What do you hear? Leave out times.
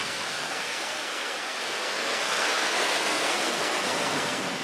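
Small waves breaking and washing up on a sandy beach.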